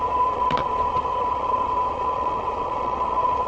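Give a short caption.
Domico Convoy FM CB radio's receiver audio: a steady 1 kHz test tone from the signal generator, demodulated and heard over background hiss, as used to check the receiver's sensitivity on a set that is deaf on receive.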